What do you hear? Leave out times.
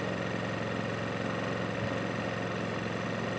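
A Hyundai petrol lawnmower engine, started on its repaired recoil starter, runs steadily at one speed.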